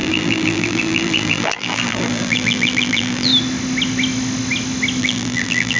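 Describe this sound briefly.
A golf driver striking a ball off the tee.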